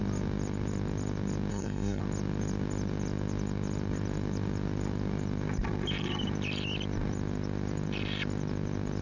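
Blue tit nestlings begging with faint, rapid, high-pitched calls over a steady electrical hum. About six seconds in, a sharp knock is followed by a few louder short calls.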